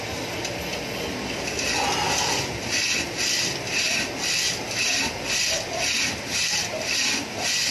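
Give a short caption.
Rope of a hand-pulled rope exerciser rasping through its overhead ring with each alternating pull on the handles.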